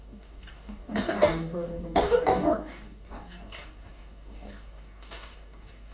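A person coughing twice, about a second apart, over the small clicks and rustles of people eating by hand.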